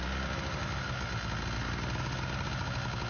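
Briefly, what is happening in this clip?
A short spray of starting fluid into the intake.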